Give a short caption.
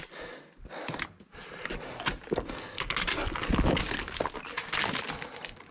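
A fixed iron chain handrail rattling and clanking as it is gripped and pulled.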